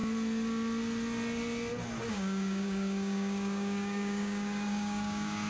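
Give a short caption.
Peugeot 405 STi race car's engine heard from inside the cockpit under hard driving.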